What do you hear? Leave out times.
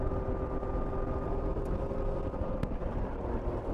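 Go-kart running at speed on track, its motor giving a steady whine whose pitch drifts slowly up and down with throttle and speed, over a constant rush of wind on the onboard camera.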